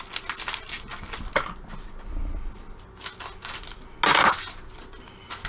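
Foil wrapper of a trading-card pack crinkling and tearing as it is handled and opened by hand, with one louder burst a little past four seconds in.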